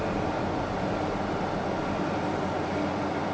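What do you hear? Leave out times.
Steady cabin noise inside a moving 2020 Tesla Model S: a low hum of tyres and road with the climate fan blowing, and no engine sound from the electric drive.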